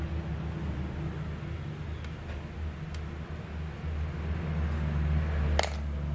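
Light metallic clinks and clicks as the stainless-steel shaping disc of a cookie press is swapped, the sharpest a few times in the last two seconds, over a steady low hum.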